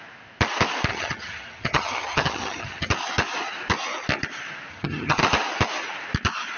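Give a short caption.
Consumer fireworks cake firing shot after shot.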